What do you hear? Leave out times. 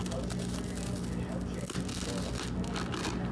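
Someone biting into and chewing crunchy toast: a run of sharp crackles.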